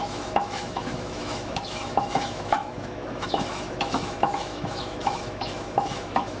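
Wooden spatula stirring and scraping dried red chilli pieces around a nonstick frying pan as they dry-roast until slightly crisp. The spatula knocks against the pan irregularly, about twice a second, over a steady hiss.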